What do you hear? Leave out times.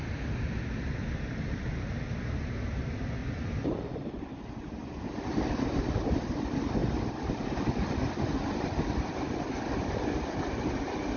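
Floodwater rushing, a loud, steady, even noise.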